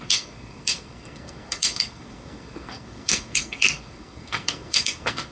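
Balisong (butterfly knife) being flipped: sharp metallic clicks as the handles swing around and strike each other, about a dozen at irregular intervals, some in quick runs of two or three.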